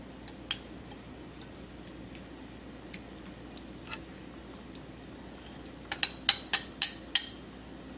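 Chopsticks tapping and scraping against a ceramic bowl as sliced bamboo shoots are pushed out of it into a pan. A single tap about half a second in, a few faint ticks, then a quick run of about six sharp clinks near the end.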